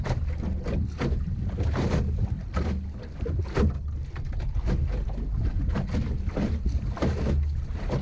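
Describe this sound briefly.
Small Optimist sailing dinghy under way: constant wind buffeting on the microphone as a heavy low rumble, with frequent irregular short slaps and knocks of water against the hull.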